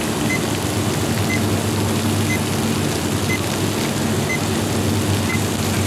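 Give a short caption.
Salt-water brine fizzing and bubbling around the electrodes of a homemade 120-volt AC electrode boiler as about 1,765 watts pass through it, heating it toward the boil. A steady low hum runs underneath.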